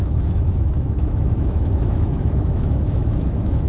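Steady, loud low rumble of an Airbus A350-900 during landing rollout: its Rolls-Royce Trent XWB engines and the rolling wheels, heard inside the cabin from a window seat over the wing.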